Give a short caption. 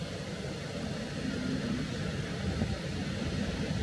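A motor engine running steadily.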